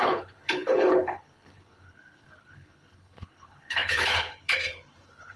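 A steel ladle scraping and knocking against the side of an aluminium pressure cooker pot while stirring the broth inside, in two pairs of short strokes: one pair at the start and another about three and a half seconds in.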